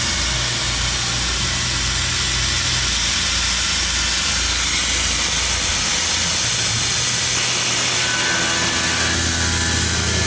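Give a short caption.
Tormach PCNC 770 CNC mill's spindle running at about 4,500 RPM as a four-flute carbide end mill cuts quarter-inch steel plate, with the steady hiss of a Fog Buster coolant mister.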